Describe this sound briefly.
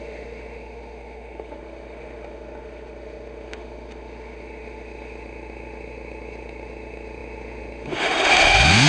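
A steady low hum.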